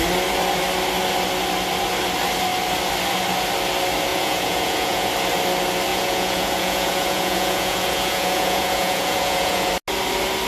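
Personal push-to-run blender running, its motor whining steadily as it grinds oats with milk, water and cinnamon into a drink. It cuts out for an instant about ten seconds in, then runs again and stops at the end.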